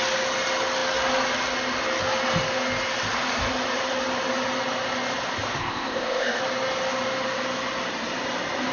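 Upright vacuum cleaner running steadily with a constant whine as it is pushed over carpet.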